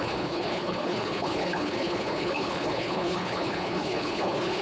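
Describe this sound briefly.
Steady bubbling and trickling of aquarium water from an air-driven sponge filter.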